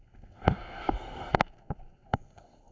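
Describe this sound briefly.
Scuba divers breathing underwater, with their exhaled regulator bubbles rushing and bubbling past the submerged microphone in a steady muffled wash.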